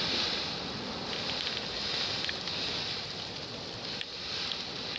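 Steady outdoor noise with wind on the microphone, a high hiss and a few faint, scattered ticks.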